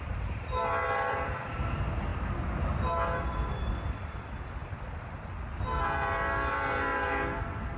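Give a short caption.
Nathan P5 five-chime air horn on a GP38-2 locomotive sounding the grade-crossing signal.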